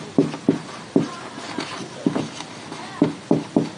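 Marker pen writing on a whiteboard: about a dozen short, uneven strokes as a word is written out by hand.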